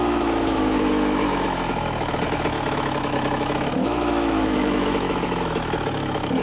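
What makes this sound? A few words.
dirt bike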